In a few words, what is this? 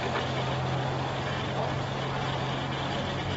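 engine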